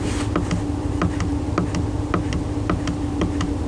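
Short plastic clicks of the Ram 1500's steering-wheel menu buttons being pressed, about six evenly spaced presses, one every half second or so, over a steady low hum from the idling V8.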